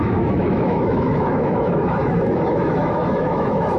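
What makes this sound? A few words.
jet aircraft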